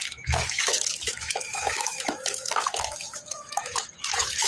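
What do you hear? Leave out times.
Hands squeezing and stirring a watery slurry of geru (red ochre clay) and sand in a plastic bucket: irregular sloshing and splashing, with drips as handfuls are lifted and let fall back in.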